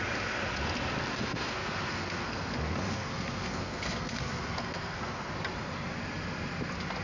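Car rolling slowly, heard from inside the cabin: a steady hum of engine and road noise, with light clicks and taps here and there.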